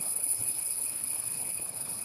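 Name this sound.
insects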